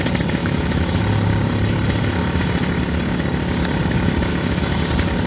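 Paramotor engine idling steadily with its propeller turning: a constant low hum over an even hiss.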